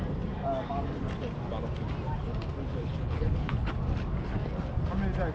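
Ball-field sounds: distant players' and spectators' voices over a steady low rumble, with one sharp smack right at the start and a few faint clicks later.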